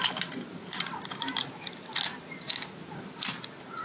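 Sharp plastic clicks and taps of a knock-off Lego car and minifigure being handled, as the figure is put into the car's seat. About half a dozen scattered clicks, the loudest about three and a half seconds in.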